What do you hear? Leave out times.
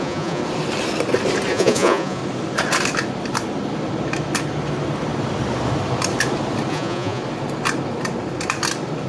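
Scattered light clicks and taps from a tin-plate model tram and its cardboard box being handled, over a steady background hum.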